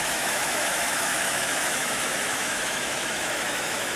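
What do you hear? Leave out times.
A motor vehicle engine running steadily at low speed, with a constant wash of street noise.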